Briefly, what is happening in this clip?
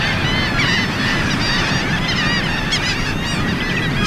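A large flock of ruddy turnstones and red knots calling all at once.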